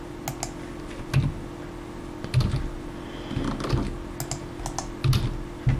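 Computer keyboard keystrokes and mouse clicks, scattered irregular presses with a few heavier key strikes, as shortcuts are entered while modeling in Blender.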